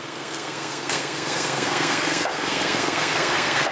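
An engine running steadily close by, the loudest sound throughout. Over it, three knife strokes cut through a giant trevally fillet, each ending in a short tap on the chopping block, roughly a second and a half apart.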